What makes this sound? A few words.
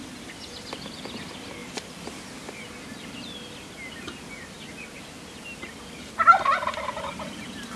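turkey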